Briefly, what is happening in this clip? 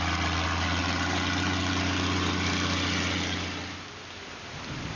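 Boat engine running steadily, its pitch shifting a couple of times, under a loud rushing noise of water.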